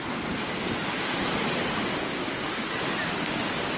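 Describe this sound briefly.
Baltic Sea waves washing onto the beach.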